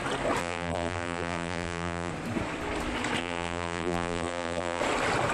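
Seawater sloshing and washing over shoreline rocks, with a few sharp clicks of a knife blade scraping the rock.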